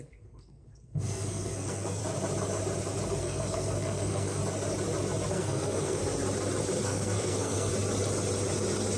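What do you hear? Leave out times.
Whirlpool AWE7516 top-loader washing machine in its final spin: the drum motor drives the drum through the belt at high speed, a steady running sound with a low hum and a bright hiss.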